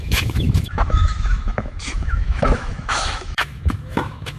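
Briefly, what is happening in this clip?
Tennis ball being struck and bouncing on a hard court.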